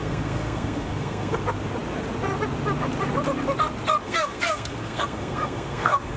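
Chickens in a wire cage clucking in a rapid run of short calls as a hand reaches in and grabs one. A few louder, sharper squawks come midway and once near the end.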